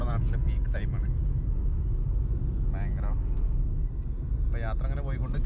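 Steady low rumble of a moving car, engine and road noise heard from inside the cabin.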